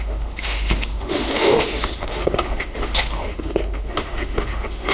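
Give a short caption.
Close-miked chewing and crunching of mouthfuls of spicy papaya salad with rice noodles and fresh leucaena seeds.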